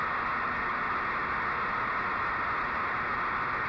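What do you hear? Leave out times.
Wright Stander stand-on mower running steadily as it drives over and cuts through dry fallen leaves; its Kawasaki FS600V engine and spinning blades make a loud, even rush that does not change.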